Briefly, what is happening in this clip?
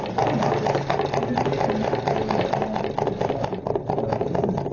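Homemade two-cylinder Stirling engine heated by candles, running with a rapid, regular rattling clatter from its moving parts. The candle heat is not enough to drive it any faster.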